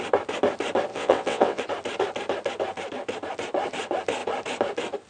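Hand file rasping along the freshly cut edge of a plastic ATV fender, smoothing it flat after knife trimming. Quick back-and-forth strokes, several a second, that stop near the end.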